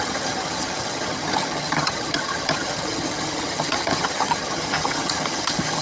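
Scattered short, sharp clicks and ticks at irregular intervals over a steady low hiss, with a faint steady hum in the second half.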